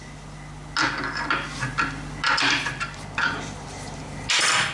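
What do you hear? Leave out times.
Irregular metallic clicks, clinks and knocks of a collet chuck and drill bit being handled, adjusted in a steel bench vise and fitted into a drill bit grinder's holder.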